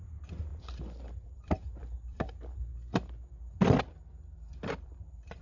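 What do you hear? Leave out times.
Irregular knocks and scrapes of a hand tool working a heap of manure and rice bran being mixed for compost, about ten strokes.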